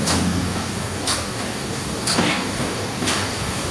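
A clock ticking faintly, about once a second, over a low room hum.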